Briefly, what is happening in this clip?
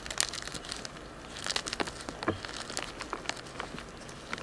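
Dyed gym chalk blocks dusted with cornstarch crushed and crumbled by hand.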